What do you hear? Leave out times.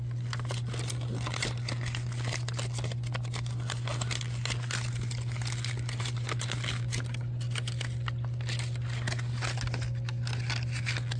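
Paper rustling and crinkling in irregular little clicks as a folded paper checklist is unfolded and handled, over a steady low hum.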